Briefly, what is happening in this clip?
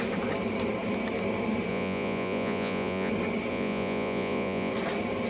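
Gas forge burner running with a steady, even rush.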